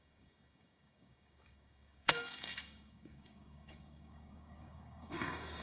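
A single shot from a compressed-air rifle a little over two seconds in: one sharp crack with a short ringing tail. Rustling and handling noise follows, with a louder burst of noise about five seconds in.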